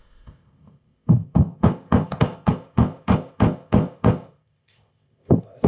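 Claw hammer tapping wooden dowel pegs into an Ikea Kallax shelf panel: a quick run of about a dozen taps at about four a second, then, after a short pause, two more taps near the end.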